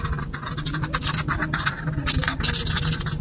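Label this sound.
marker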